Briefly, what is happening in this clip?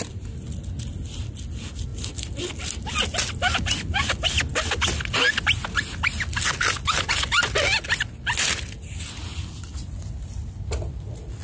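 Dry leaf litter crackling and rustling as a resinous polypore bracket fungus is handled and cut at with a knife.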